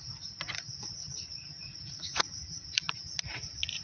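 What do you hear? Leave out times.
Steady high-pitched chorus of insects, with a few sharp clicks and rustles of twigs and leaves being brushed through in undergrowth.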